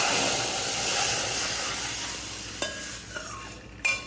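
Hot ghee tempering with mustard seeds and red chili powder sizzling loudly as the yogurt and gram-flour mix is poured into the stainless steel saucepan. The sizzle is loudest right away and dies down over about four seconds, with a couple of light clicks near the end.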